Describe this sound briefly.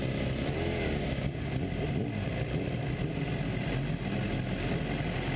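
Sport motorcycle's engine running at low revs while the bike rolls slowly.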